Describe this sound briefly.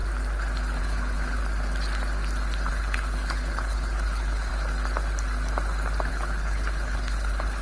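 A hot iron ball sizzling steadily among popcorn kernels in a glass beaker, with scattered faint crackles, over a steady low hum.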